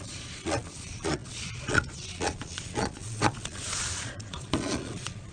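Fabric scissors snipping through fabric, a run of short snips about every half second, trimming the edge of a pieced quilt block.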